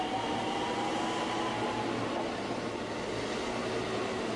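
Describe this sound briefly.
JR West 223-series Special Rapid electric train pulling into the station.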